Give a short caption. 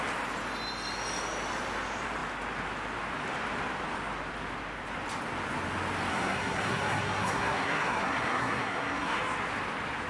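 City street traffic.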